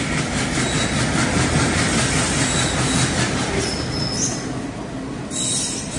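Passenger train rolling along the track, heard from aboard: a steady rumble of wheels on rails with rhythmic clatter over the rail joints, and brief high wheel squeals about three and a half and five and a half seconds in.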